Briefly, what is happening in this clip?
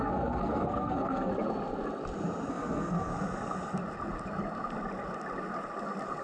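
Scuba diver breathing through a regulator underwater.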